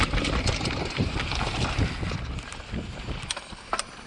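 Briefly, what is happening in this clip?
Mountain bike riding fast down a rocky trail: a steady rumble of tyres over rock and wind buffeting the microphone, with frequent sharp knocks and rattles as the bike hits rocks.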